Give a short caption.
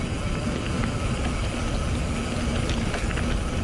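Wind buffeting an action camera's microphone, with the rolling rumble and rattle of a mountain bike (Scott Scale RC hardtail) being ridden along a trail. The rumble is steady and heavy, with a few faint clicks scattered through it.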